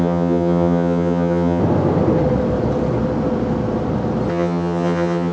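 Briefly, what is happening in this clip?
A municipal transit bus running, heard from inside the passenger cabin: steady engine and road rumble with a constant hum.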